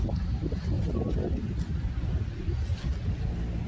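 Wind buffeting the microphone outdoors, a fluttering low rumble that rises and falls unevenly.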